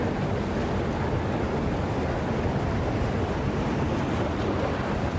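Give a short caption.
Sea surf washing steadily onto a beach, with wind rumbling on the microphone.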